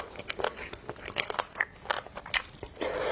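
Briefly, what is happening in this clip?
Close-miked eating sounds: a spoon scraping braised beef bone marrow out of the bone and the marrow being chewed, as irregular clicks and short bursts.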